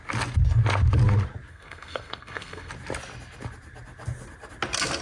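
Felt-tip markers being picked out and handled: soft knocks and light clicks of plastic marker barrels, with dull bumps about a second in and a sharp click near the end.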